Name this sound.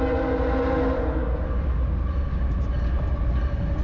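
train horn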